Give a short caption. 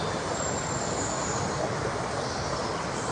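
Small songbirds giving scattered short, high chirps and trills over a steady rushing background noise.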